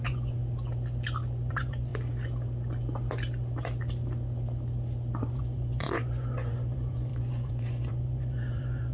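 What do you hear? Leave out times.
Someone eating mackerel rice porridge: soft chewing, with a metal spoon clicking and scraping now and then against a plastic takeout tray. The clicks are short and scattered.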